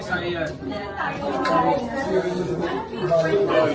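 Several people talking at once: indistinct, overlapping conversation of a small group.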